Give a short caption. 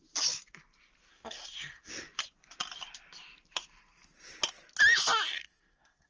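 A baby's short, high-pitched squeals and breathy vocal noises, a string of separate bursts with pitch that bends up and down.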